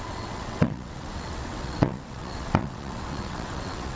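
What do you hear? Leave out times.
Distant aerial fireworks bursting: about ten sharp bangs at irregular intervals over steady background noise.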